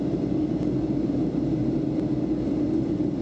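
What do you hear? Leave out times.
Steady cabin noise of a Boeing 737-400 on approach: its CFM56 engines and the airflow heard from inside the passenger cabin, an even low drone with a steady hum.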